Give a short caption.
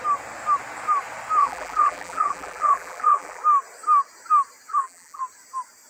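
Trogon (surucuá) singing.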